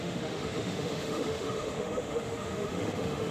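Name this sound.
train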